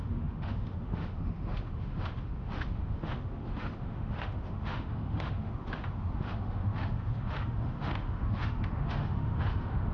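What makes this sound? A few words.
footsteps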